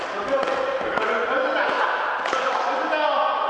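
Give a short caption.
Voices of people talking in a gymnasium, with scattered sharp knocks and thuds from a badminton game: rackets hitting the shuttlecock and players' feet landing on the wooden floor.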